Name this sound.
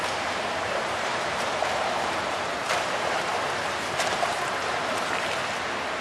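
fountain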